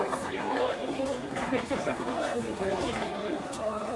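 Indistinct chatter of several overlapping voices, echoing in a large hall.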